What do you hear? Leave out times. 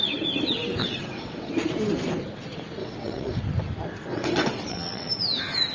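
A flock of domestic pigeons moving about, with repeated wing flaps and cooing.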